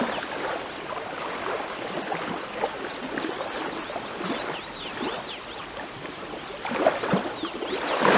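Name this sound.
lake waves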